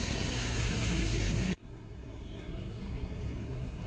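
Steady road traffic noise, with motorbike and car engines in the mix. It cuts off abruptly about two seconds in, leaving a quieter outdoor background.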